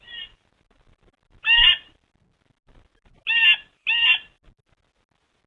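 Blue jay calling: a faint call at the start, then three loud calls, the last two in quick succession.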